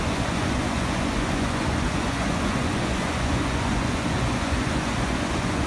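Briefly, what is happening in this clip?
Water pouring over a low river weir into churning white water: a steady, unbroken rush that does not change.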